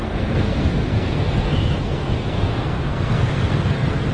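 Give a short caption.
Ocean surf breaking and washing up a sandy beach, a steady rushing noise, with wind rumbling on the microphone.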